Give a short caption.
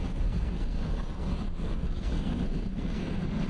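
Northrop F-5's twin General Electric J85 turbojets at taxi power: a steady jet whine over a heavy low rumble. The whine swells and fades as the jet rolls past.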